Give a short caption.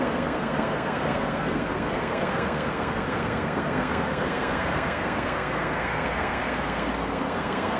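Steady road traffic noise, continuous and even, with faint rising and falling whines at times, mixed with a slow-moving steam-hauled train.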